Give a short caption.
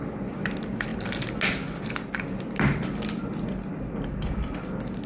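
Capsules poured from a plastic pill bottle, clattering and rattling onto a stainless steel tray in two long bursts, with a few sharp clicks before.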